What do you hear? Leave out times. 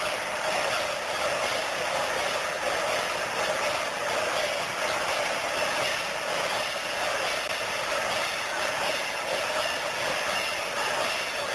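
Steady din of a large, densely packed crowd: many voices and clatter blended into one even, unbroken noise with no words standing out.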